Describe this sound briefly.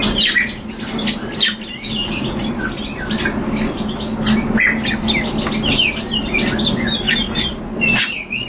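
Mixed cage birds (budgerigars, crossbills and a white-winged grosbeak) chirping and twittering in a continuous stream of short high calls, with a few scattered clicks.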